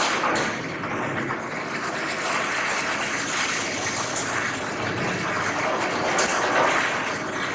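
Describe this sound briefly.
Squeegee pushing marble-grinding slurry across a wet marble floor: a steady watery swishing with a few short scraping strokes.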